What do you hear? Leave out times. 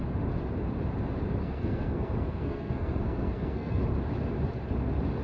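Steady road and engine rumble heard inside a moving car's cabin.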